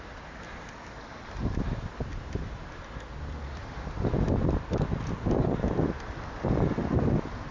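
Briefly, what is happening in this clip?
Wind buffeting a cycling camera's microphone over a steady low road rumble.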